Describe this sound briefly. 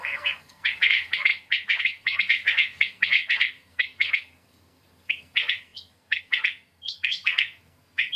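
Several caged common quails calling: sharp, rapid chirping calls from more than one bird, overlapping in dense bouts with a couple of short lulls.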